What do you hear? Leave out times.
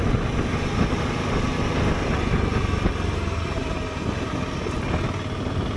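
Motorcycle running steadily at low road speed, its engine mixed with rushing wind noise on the microphone.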